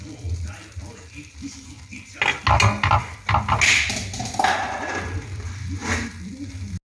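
Kitchen clatter of a metal saucepan on the stove: a cluster of sharp clinks and knocks, another about a second later and one more near the end, over a low hum, cutting off abruptly.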